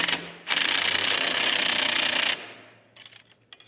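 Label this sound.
impact wrench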